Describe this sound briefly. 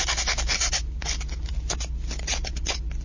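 Sandpaper rubbed by hand against the edges of a small flat wooden puzzle piece to smooth them, in quick, uneven strokes.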